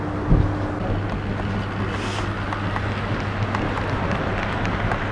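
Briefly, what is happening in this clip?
O-gauge model railway running.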